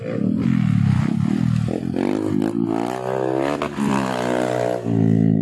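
Honda CRF150 dirt bike's single-cylinder four-stroke engine revving hard, its pitch climbing and dropping several times as the throttle is worked.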